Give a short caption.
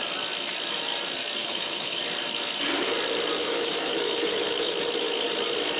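Capstan lathe running under cut.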